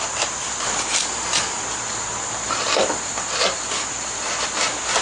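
Carving gouge pushed by hand through Alaskan yellow cedar, clearing background stock: a scatter of short, crisp cutting clicks and snaps as chips break free, about one a second, the sharpest about three seconds in.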